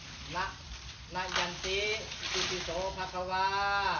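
A man chanting a Thai-Pali incantation (katha) in long, drawn-out pitched phrases with short breaks between them. The words ask leave to cut an elephant's tusks. A steady hiss runs underneath.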